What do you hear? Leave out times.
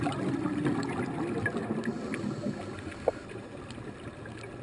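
Scuba diver's regulator exhalations heard underwater.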